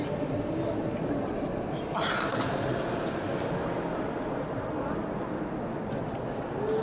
Befreiungshallestraße, Kelheim, Deutschland - In der Befreiungshalle
Innenaufnahme. Starker Hall. Stimmengewirr.